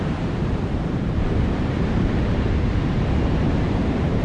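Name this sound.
ocean surf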